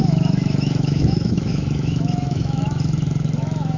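A diesel truck engine idling steadily close by, a low pulsing hum, with faint voices in the background.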